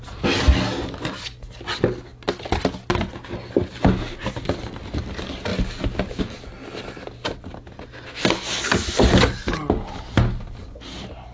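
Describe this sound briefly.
Cardboard packaging handled and opened by hand: irregular knocks, taps and scraping rubs as the printed outer sleeve comes off a plain white inner box.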